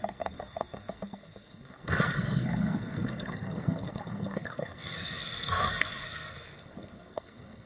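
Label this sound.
underwater scooter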